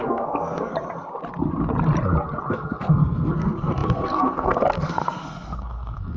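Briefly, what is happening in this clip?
A scuba diver breathing through a regulator underwater.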